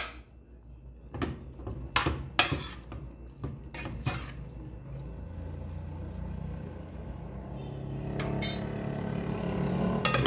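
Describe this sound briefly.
Metal spoon scraping and clinking against an aluminium pot while stirring ground beef, with several sharp knocks of the spoon on the pot.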